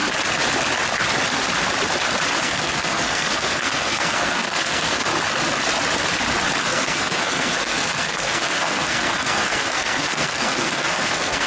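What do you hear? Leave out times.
Water running and trickling steadily, a constant splashing flow.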